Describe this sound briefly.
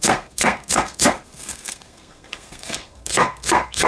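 Large kitchen knife cutting through a whole head of cabbage.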